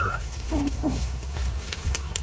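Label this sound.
rooster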